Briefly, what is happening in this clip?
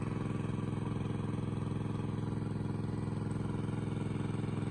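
Small engine-driven water pump running steadily at one constant speed, pumping water out of a fish pond.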